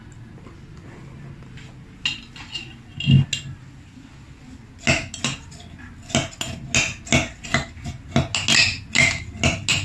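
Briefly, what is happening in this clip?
Metal spoon clinking and scraping against a glass mason jar as strawberries are spooned in and mashed.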